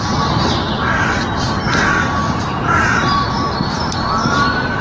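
Crows cawing, three harsh caws about a second apart.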